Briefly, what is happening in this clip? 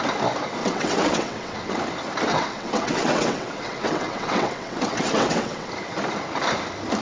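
Bottle-factory machinery handling loaded bottles.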